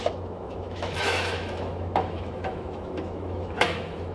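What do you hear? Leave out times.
Scattered clicks, knocks and rattles of small plastic containers being handled against wire rabbit cages.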